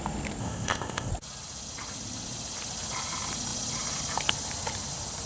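Outdoor ambience on a grassy lawn. A low wind-and-handling rumble carries a few light ticks and a short loud crackle about half a second in. After an abrupt cut it gives way to a steady high hiss with a few faint chirps and ticks.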